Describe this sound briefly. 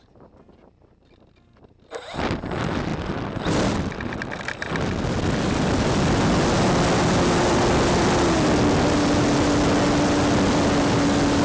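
Radio-controlled E-flite PT-17 Stearman model biplane heard from its own onboard camera.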